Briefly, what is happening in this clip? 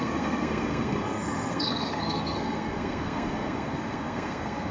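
Songbirds singing short, high, scattered phrases over the steady hum of suburban road traffic.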